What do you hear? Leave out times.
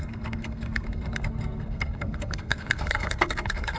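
Stones clicking and rattling in a beach sand scoop as it is shaken to sift out the sand.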